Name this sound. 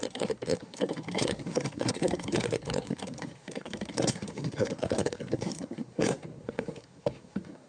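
knocking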